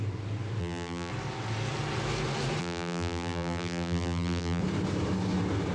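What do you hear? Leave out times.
A pack of short-track stock cars racing around an asphalt oval, their engines running hard together.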